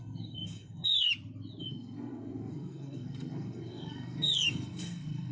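Female Javan grey-throated white-eye (opior jawa) calling for a male: two short, loud calls, each a quick run of falling notes, about half a second in and near the end, with a few faint single notes between.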